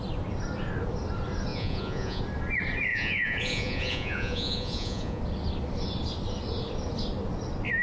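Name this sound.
bird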